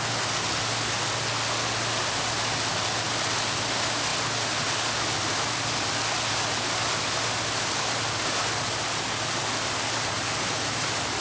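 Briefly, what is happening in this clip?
Boat underway: steady, loud rushing of wind and water with a low, even engine drone beneath it.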